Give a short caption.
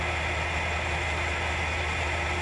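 Amtrak passenger train standing or creeping past.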